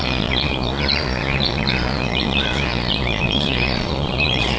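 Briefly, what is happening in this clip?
A dense chorus of many small bird chirps and calls over a steady background hiss.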